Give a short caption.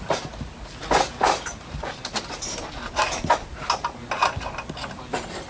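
Irregular clicks and knocks of a camera dolly track's metal rails being handled and set on their wooden sleepers.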